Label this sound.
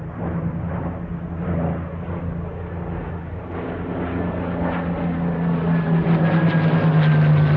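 propeller aircraft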